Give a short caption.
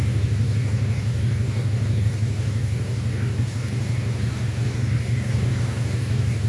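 Steady low engine hum, like a motor vehicle idling close by, even and unbroken, with a faint hiss of rain over it.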